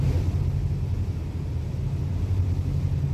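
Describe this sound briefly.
Ferry engines running steadily, heard on board: a loud low drone mixed with the rush of wind and water from the wake.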